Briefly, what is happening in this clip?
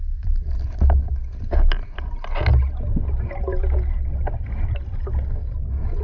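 River water gurgling and sloshing around a swimmer's camera in the current, over a steady low rumble, with scattered sharp clicks and bubbling.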